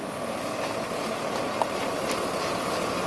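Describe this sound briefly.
Diesel engine of a 2004 Freightliner M2-106 single-axle truck running steadily, growing gradually louder.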